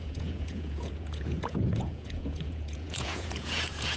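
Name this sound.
boat hull water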